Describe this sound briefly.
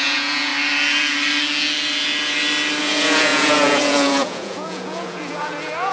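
Two snowmobiles racing down a grass drag strip, their engines running flat out at a high, steady pitch that climbs slightly.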